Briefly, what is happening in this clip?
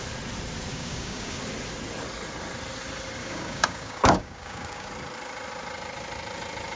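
Ford Transit van's engine idling steadily.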